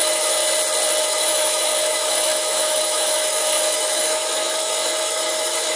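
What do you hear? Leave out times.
Electric gear motor of a homemade remote-controlled winch spinning its PVC cord spool.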